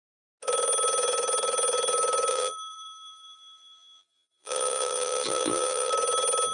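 Telephone bell ringing twice, each ring about two seconds long, the first fading away after it stops. A couple of sharp clicks come near the end as the call is picked up.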